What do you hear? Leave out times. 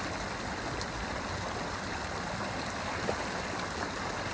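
Shallow river water running steadily over and around a low concrete slab, with white water where it spills off the edge.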